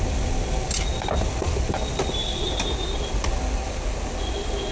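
Screwdriver working the screws out of an Usha Janome Allure sewing machine's plastic housing: a series of light clicks and taps, about eight in the first three and a half seconds, with a few faint high squeaks.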